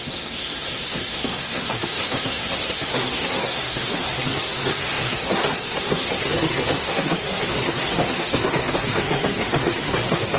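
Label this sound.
train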